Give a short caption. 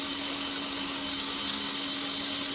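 Pressure washer running with a fine jet nozzle blasting water onto concrete paving slabs: a loud, steady spray hiss over the machine's low motor hum.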